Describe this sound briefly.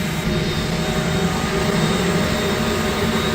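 Steady whir and hum of a running Voron 2.4 3D printer, its cooling fans turning with a few held tones over an even rush of air.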